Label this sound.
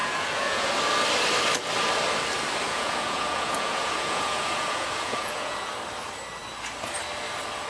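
semi truck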